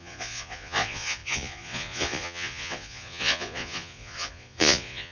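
Handling noise on a craft desk: scattered rustles and small clicks of a vinyl sheet and crafting tools being moved, with one sharp knock about four and a half seconds in.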